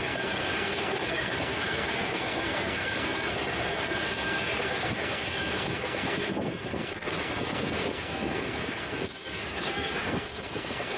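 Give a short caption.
Freight train of tank cars rolling past at speed: a steady, loud rumble and clickety-clack of steel wheels over the rail joints.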